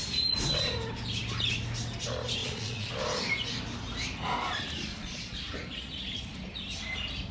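Birds chirping, a steady stream of short, high chirps and calls.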